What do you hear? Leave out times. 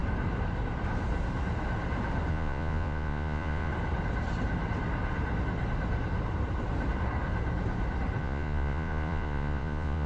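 Kintetsu 7000 series electric train running steadily along an elevated track, heard from inside the driver's cab: a continuous rumble of wheels on rail with a faint steady whine, and a few faint clicks.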